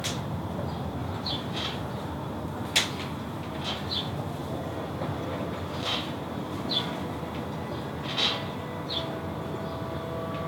Soundscapes > Nature
Garden Recording 1
A random recording from my back garden. Day time. Cutlery being put down, cars passing by, overhead plane passing, birds, and a garden ornament being pushed around in a circle from the wind can be heard. Dual mono recording with a Shotgun mic.